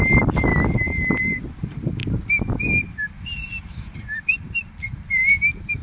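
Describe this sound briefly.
A person whistling a tune: a string of short and held notes, several sliding upward.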